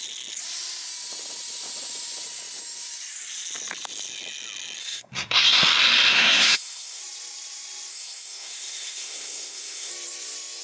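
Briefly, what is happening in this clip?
Angle grinder with a flap disc grinding down welds on a steel frame, running loud and steady in several stretches that change abruptly.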